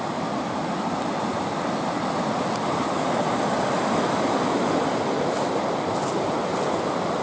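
Rushing mountain river, white water running over rocks, a steady rush that swells slightly in the middle.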